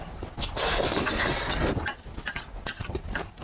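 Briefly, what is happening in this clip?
Close-miked mouth sounds of a person eating noodles in a thick sauce: wet slurps and chewing, with many small smacks and clicks.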